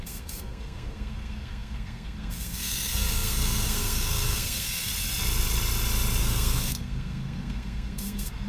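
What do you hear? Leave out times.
Iwata airbrush spraying paint in three hissing bursts.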